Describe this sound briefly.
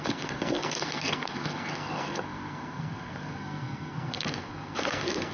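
Packet of crème pâtissière powder crinkling and rustling as it is opened and emptied into a stainless steel saucepan, in several bursts.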